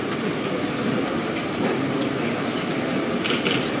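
Steady room noise of a press room between speakers, a low even rumble and hiss, with a few faint clicks and a brief rustle about three and a half seconds in.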